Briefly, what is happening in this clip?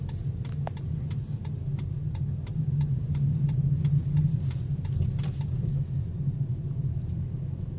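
Low, steady engine and road rumble inside a Jeep's cabin at low speed.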